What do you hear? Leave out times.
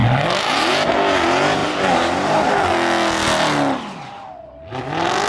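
Dodge Charger doing a burnout: the engine revs up and down while the spinning rear tyres squeal on the pavement.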